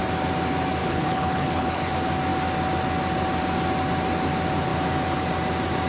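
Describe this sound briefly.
Steady hum and hiss of powered industrial machinery or ventilation in a machine shop, with a steady high whine over a low hum.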